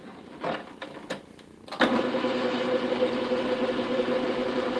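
A few light clicks and knocks, then about two seconds in the 1947 Wards Logan metal lathe is switched on and starts suddenly, running steadily with an even motor hum and drive whir.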